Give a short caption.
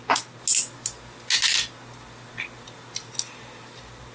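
Support material being snapped and picked off a 3D-printed plastic figure by hand: irregular sharp plastic clicks and cracks, bunched in two flurries, with broken-off bits dropping onto the steel print sheet.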